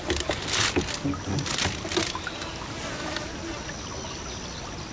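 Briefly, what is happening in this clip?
Insects buzzing faintly and steadily, with a thin high whine that comes and goes.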